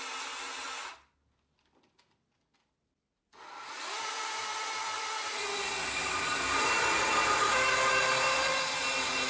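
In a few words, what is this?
band saw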